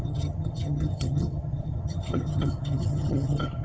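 Paintbrush tapping and scraping against the wells of a ceramic paint palette while mixing watercolour, a few light clicks over a faint low hum.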